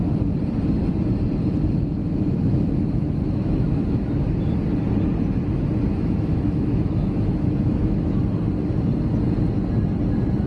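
Steady cabin roar inside an Airbus A320-214 descending on approach to land: its CFM56 jet engines and the rush of air over the fuselage, a low, even rumble with no change in level.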